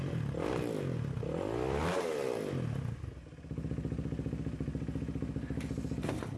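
Yamaha dirt bike engine running: revved up and down a few times in the first three seconds, then idling steadily.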